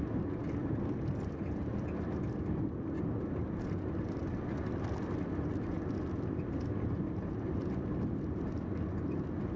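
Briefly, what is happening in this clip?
Car driving at a steady speed on an asphalt country road: an even engine hum and tyre rumble.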